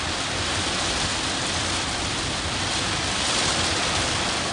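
Heavy rain pelting a car's windshield and roof, heard from inside the car: a steady hiss with a low rumble beneath.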